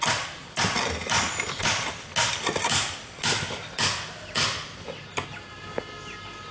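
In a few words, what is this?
hoe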